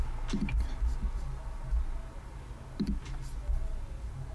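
A few isolated computer mouse clicks: one shortly after the start, one about three seconds in and one at the very end, over a faint low hum.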